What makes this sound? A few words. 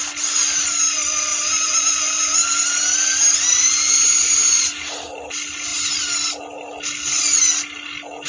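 RC excavator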